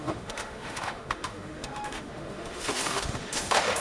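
School canteen clatter: scattered light knocks and clicks, with children's voices getting louder near the end.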